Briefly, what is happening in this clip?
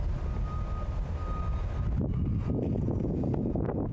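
Wind buffeting the microphone: a loud, uneven low rumble with gusty swells.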